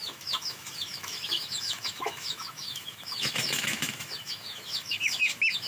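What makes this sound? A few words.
duckling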